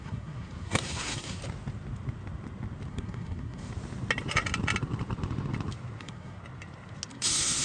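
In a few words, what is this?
sizzling pan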